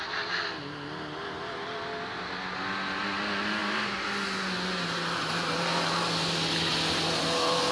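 Fiat Seicento rally car's small four-cylinder petrol engine being driven hard, revs rising and falling as it works through the course. It grows louder as the car comes close and passes, then drops away at the end.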